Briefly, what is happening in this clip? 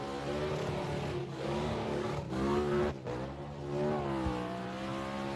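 Supercharged 302 V8 of a classic Ford Mustang revving hard through a burnout over the hiss and squeal of spinning tyres, the engine note rising and falling.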